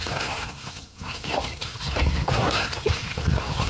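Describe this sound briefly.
Hands groping and splashing in shallow muddy water: irregular sloshes and splashes.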